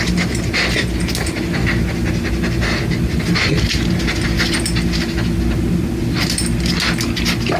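A dog panting and sniffing faintly as it noses along a wall, with a few light ticks, over a low steady hum.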